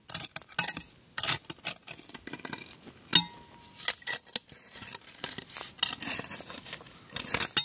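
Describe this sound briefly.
A hand digging tool scraping and striking into root-filled soil in repeated quick strokes, some of them clinking against buried bottle glass.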